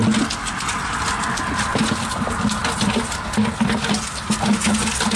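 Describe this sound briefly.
Freshly caught mullet flopping on a wet concrete walkway and thumping against a plastic bucket.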